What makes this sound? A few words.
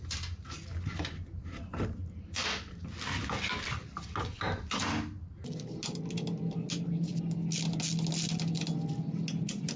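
ratchet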